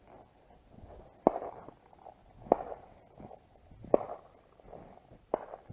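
Four distant shotgun shots, about a second and a half apart, each with a short echoing tail.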